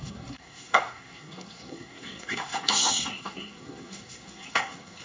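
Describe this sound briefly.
Domestic pigeons and other yard fowl calling.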